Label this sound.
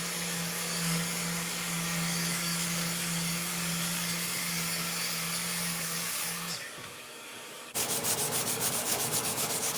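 orbital sander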